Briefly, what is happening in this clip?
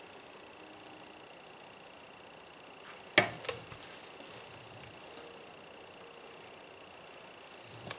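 A spatula knocking and scraping against a glass mixing bowl while scooping out thick cake batter: a few sharp knocks.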